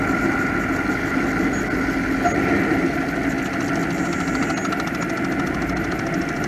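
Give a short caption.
Offshore powerboat engines idling, a steady unbroken drone.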